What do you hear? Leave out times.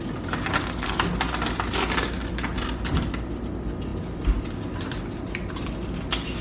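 Scissors snipping through paper in short, irregular cuts.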